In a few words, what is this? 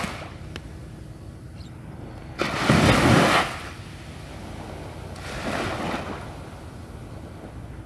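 waves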